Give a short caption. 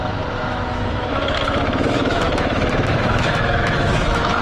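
Husqvarna 701 Enduro's single-cylinder engine running at a steady pace on a dirt track.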